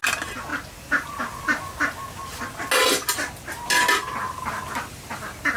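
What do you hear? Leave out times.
Ducks quacking in short calls.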